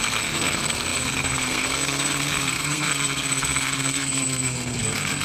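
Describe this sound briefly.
FPV drone's motors and propellers buzzing, recorded by the camera on board, the pitch rising and falling with the throttle.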